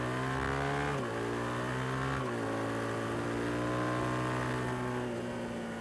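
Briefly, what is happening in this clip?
Yamaha MT-07's 689 cc parallel-twin engine under way, with the rider's seat close to the engine. The revs rise and fall over and over, climbing in pitch under acceleration and dropping back as the throttle is eased between bends.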